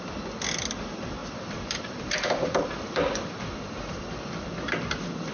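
18 mm socket on an extension and ratchet being fitted onto a seat-mounting nut: a short metallic rattle about half a second in, then a few separate metal clicks and clinks.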